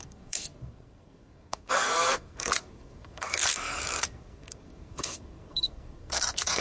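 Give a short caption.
Vintage film camera mechanisms worked over and over.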